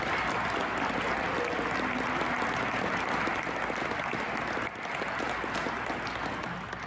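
Audience applauding, a steady round of many hands clapping that fades away near the end.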